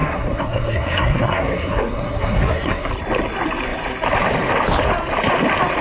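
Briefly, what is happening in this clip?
Paddling on the water: paddle strokes and water sloshing, with wind buffeting the microphone.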